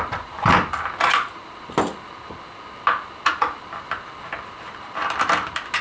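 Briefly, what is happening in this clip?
Irregular clicks and knocks of an IWI Tavor bullpup rifle's polymer and metal parts being handled and turned over while its forearm is worked loose.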